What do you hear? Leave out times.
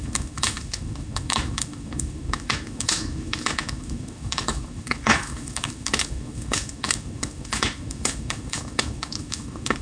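Campfire of split logs crackling.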